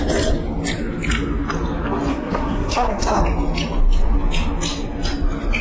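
Eating by hand from steel plates: chewing and lip smacking with many short scattered clicks.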